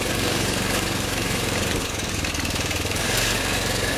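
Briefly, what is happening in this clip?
Go-kart's small pull-start engine running steadily while the kart is driven.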